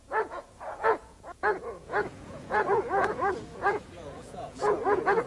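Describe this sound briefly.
Dogs barking.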